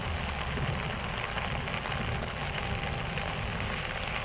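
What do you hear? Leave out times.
Heavy rain falling steadily on a transparent bicycle umbrella canopy close overhead and on the wet pavement around, with a steady low rumble beneath.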